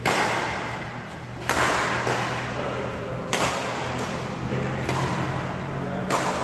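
Badminton rally: rackets striking the shuttlecock about every one and a half seconds, five or six sharp cracks, each echoing through a large hall.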